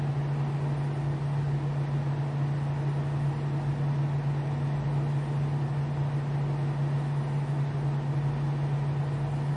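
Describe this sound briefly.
Steady low hum of a small electric motor over a faint hiss, unchanging throughout, from the motorized turntable turning the tray.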